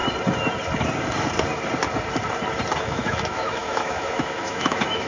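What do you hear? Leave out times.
Warthog feeding at close range: faint, irregular small clicks and rips as it crops short grass and roots in the soil with its snout.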